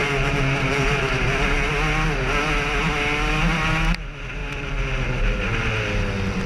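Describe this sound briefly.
Racing kart engine heard from the kart's onboard camera, its revs rising and falling in repeated swells as the kart accelerates and slows.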